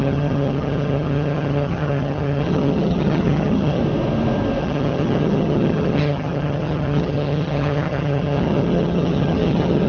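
Continuous loud rumbling with a steady machinery hum under it, swelling a few times as Kalibr cruise missiles launch from the sea and climb away. One sharp knock comes about seven seconds in.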